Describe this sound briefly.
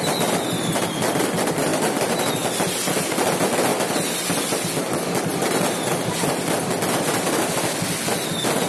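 Fireworks and firecrackers going off in a dense, continuous crackling barrage.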